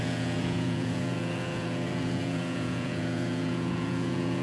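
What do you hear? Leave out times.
Small motorboat's engine running steadily under way, an even droning note.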